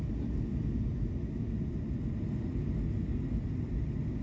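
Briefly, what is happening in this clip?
Steady cabin noise of a jet airliner descending on approach: a deep, even rumble of engines and airflow, with a faint steady high whine.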